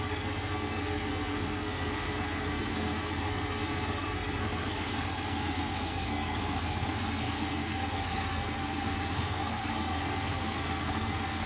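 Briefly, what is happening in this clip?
Metal lathe running steadily while its tool, set in a radius-cutting attachment, cuts the spinning steel workpiece.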